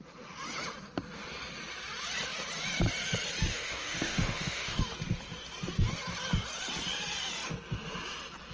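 Axial Capra RC rock crawler's electric motor and geared drivetrain whining as it crawls over rocks, its pitch rising and falling with the throttle and cutting off suddenly near the end. Scattered low thumps run through the middle.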